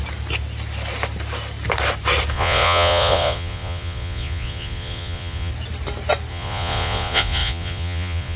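Wooden spatula scraping under a pizza in a black iron wok and sliding it out onto an enamel plate: a few light knocks and a scraping rub about two and a half seconds in, with a sharper knock later on.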